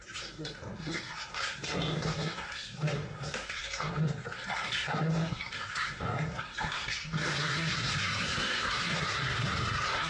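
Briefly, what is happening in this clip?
Raw chicken pieces being washed by hand in a plastic bowl in a stainless steel sink: irregular splashing and handling sounds.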